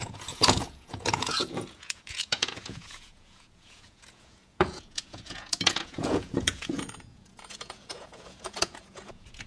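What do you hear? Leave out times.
Coiled heating wire of a glass-top range's radiant element being pried and torn out of its crumbly insulation bed.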